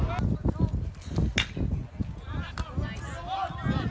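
Spectators' voices calling out over a steady low rumble of wind on the microphone, with one sharp crack about one and a half seconds in.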